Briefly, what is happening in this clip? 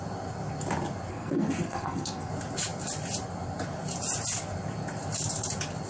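A small kitchen knife scraping and picking the papery skins off shallots: a run of faint, irregular crackles and scrapes.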